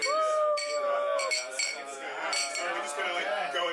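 Drinking glasses clinking together several times in a toast. One person holds a long cheer for about a second near the start, and then there are excited voices and laughter.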